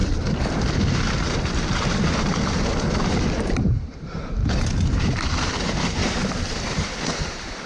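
Mountain bike ridden fast down a leaf-covered dirt trail, heard from a helmet camera: a steady rumble of tyres on the ground and wind on the microphone, with sharp knocks and rattles from the bike over bumps. About four seconds in it briefly goes quieter, then a hard knock follows.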